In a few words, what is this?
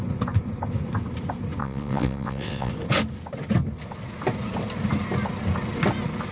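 vehicle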